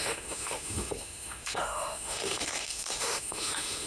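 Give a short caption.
Close-up eating sounds of a person chewing beef and rice by hand: mouth sounds broken by irregular sharp clicks.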